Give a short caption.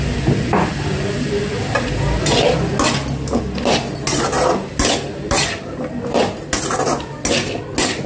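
Metal spatula scraping and knocking against an aluminium kadai as diced chayote is stirred while it fries.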